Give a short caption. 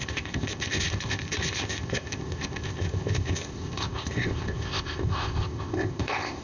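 Small metal lock-picking tools clicking and scraping against a Medeco mortise lock cylinder held in a vise, as a tension wrench and pick are set into the keyway. The clicks come in scattered clusters.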